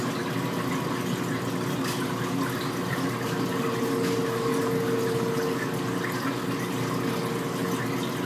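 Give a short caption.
Steady running and trickling of water circulating in a large aquarium, with a faint hum that comes and goes.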